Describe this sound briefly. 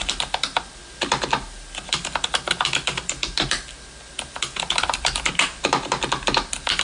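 Typing on a KBDfans Tofu 65% aluminium-case mechanical keyboard with an aluminium plate, Krytox 205g0-lubed Zilents V2 62 g silent tactile switches and Cherry-profile PBT keycaps.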